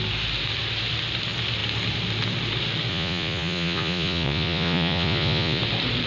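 Pork belly slices sizzling on a round tabletop Korean barbecue grill pan, a steady hiss of frying fat, with a few light clicks of metal tongs against the pan.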